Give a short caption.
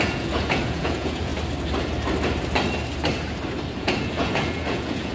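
Broad-gauge passenger coaches rolling past as a train pulls out, the wheels clicking over rail joints above a steady rumble.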